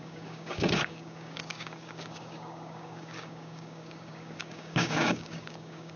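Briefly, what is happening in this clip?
A foil-laminate MRE retort pouch being handled and torn at its notch: a few short, sharp crinkling rips, the tear stopping short instead of running all the way across the pouch.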